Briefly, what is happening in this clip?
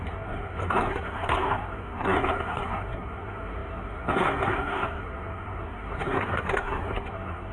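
Plastic bag of shredded melting cheese crinkling in about six short bursts as handfuls of cheese are pulled out and scattered over a gratin.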